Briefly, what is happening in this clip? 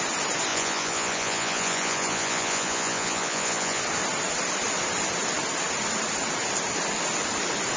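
Heavy monsoon rain falling on tree leaves and a waterlogged grassy yard, a steady, even hiss with no letup.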